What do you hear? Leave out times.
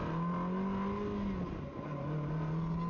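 Ferrari 360's V8 engine pulling hard under full throttle, heard from inside the cabin.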